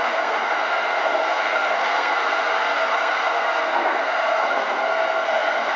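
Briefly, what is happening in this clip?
JR E231 series electric commuter train running at steady speed, heard from the front of the train: an even rushing of wheels on rail with a faint steady whine.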